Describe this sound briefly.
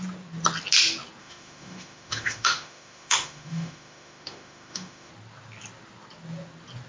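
Gum chewed close to the microphone: irregular wet mouth clicks and smacks, some sharp and loud, in clusters with short quiet gaps.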